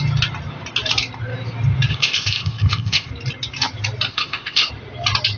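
Light, irregular ticks and clicks, several a second, from a metal saucepan of water heating on a gas stove as seasoning powder is sprinkled in. A low steady hum runs underneath.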